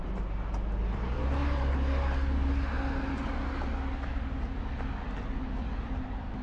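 A motor vehicle passing by, its engine hum and tyre noise swelling about a second in and slowly fading, over the regular footfalls of a runner.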